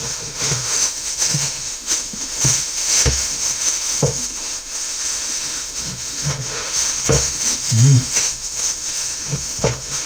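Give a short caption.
Meat cleaver chopping raw pork on a wooden cutting board.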